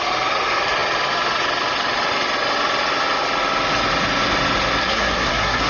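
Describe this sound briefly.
Class 91 electric locomotive standing still.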